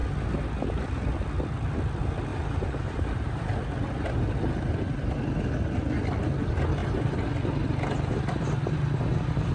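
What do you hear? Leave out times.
Steady drone of a motorcycle ride: the engine running at an even cruising speed under road and wind noise.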